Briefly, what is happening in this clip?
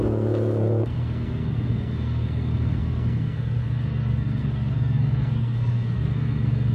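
Diesel engine of a Case IH four-wheel-drive tractor pulling a grain cart through a wheat field, running steadily.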